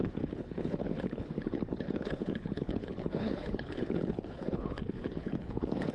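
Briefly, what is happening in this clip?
Road bike being ridden over cobblestones (pavé): a continuous, dense rattling clatter of the frame and handlebar gear jolting on the uneven stones, with occasional harder knocks.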